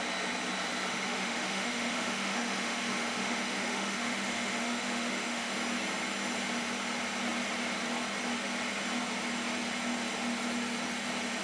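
Ninja countertop blender on its Mix setting, running steadily at one speed while it blends a thick powdered-sugar and pineapple frosting, with a steady low motor hum under the whir of the blades.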